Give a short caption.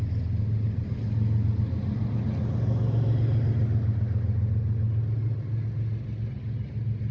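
Diesel-hauled passenger train passing close by.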